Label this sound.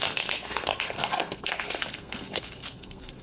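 plastic packaging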